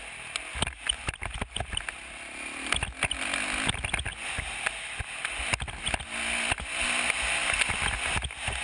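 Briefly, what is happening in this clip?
Off-road engine revving up and down over and over as the rider accelerates out of turns and along straights, under heavy wind buffeting and knocks from the bumpy track on a helmet-mounted camera's microphone.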